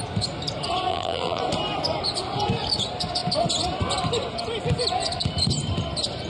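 A basketball dribbled on a hardwood court with sharp bounces throughout, amid the squeaks of sneakers during live play. The arena is nearly empty, so the court sounds carry with no crowd noise over them.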